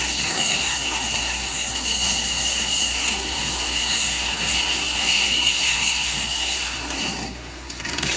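Electric welding arc on a steel tank, a continuous hissing, crackling rasp over a steady low hum. It breaks off briefly about seven and a half seconds in, then starts again.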